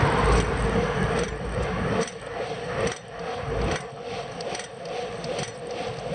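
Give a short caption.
Wind and road noise picked up by a bicycle-mounted action camera as the bike rolls along a paved road, with a steady hum underneath.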